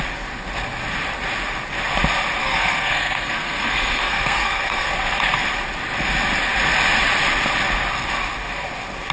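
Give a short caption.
Steady rushing hiss of skiing fast through powder snow: wind on the camera microphone mixed with skis sliding through the snow, swelling and easing with the turns, with a few faint clicks.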